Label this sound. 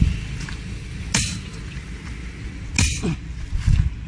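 digging tool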